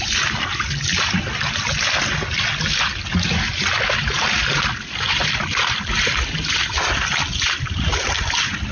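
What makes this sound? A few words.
water splashing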